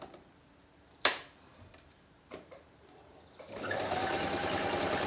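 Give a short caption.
A few sharp clicks.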